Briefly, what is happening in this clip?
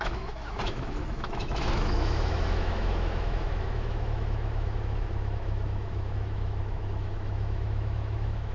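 Cessna 172's carbureted engine starting, heard from the cockpit.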